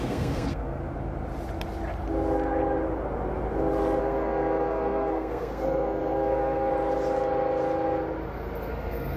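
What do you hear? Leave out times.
Diesel freight locomotive's multi-note air horn sounding two blasts over the low rumble of its engine.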